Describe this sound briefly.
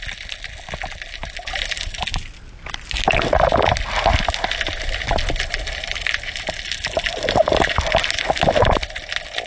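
Muffled underwater sound picked up by a GoPro hanging in the sea: water sloshing and gurgling around the camera, with many scattered clicks and crackles.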